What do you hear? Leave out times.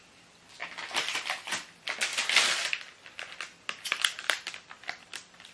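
Crinkling of a plastic candy bag being picked up and handled.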